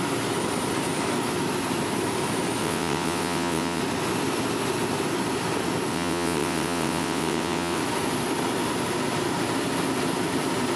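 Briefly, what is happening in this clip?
Steady drone of a Dynamic WT9 ultralight's engine and propeller, heard from inside the cockpit in flight, mixed with airflow noise and a thin high whine above it.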